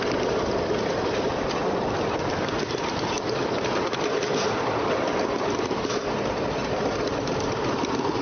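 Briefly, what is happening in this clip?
Ride-on miniature live-steam train running on its track.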